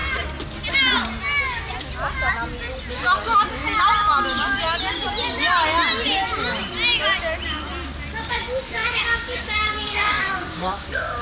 Auf einem Spielplatz im Schloßpark Borbeck. Die Klänge von Stimmen spielender Kinder, Mütter unterhalten sich. Ein tiefsonoriges Flugzeug kreuzt den Himmel.
At a playground in the park of Schloß Borbeck.The sound of the voices of playing childrens and talking mothers. A plane is crossing the sky
Projekt - Stadtklang//: Hörorte - topographic field recordings and social ambiences